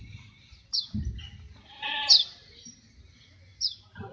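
A goat bleats briefly about two seconds in. Several short high chirps come and go around it.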